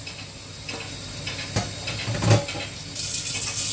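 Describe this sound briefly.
Water running steadily from a kitchen tap, filling a container.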